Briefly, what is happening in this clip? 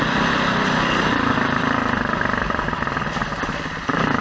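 Off-road motorcycle engine running as the bike is ridden along a muddy lane, revs rising and falling with the throttle.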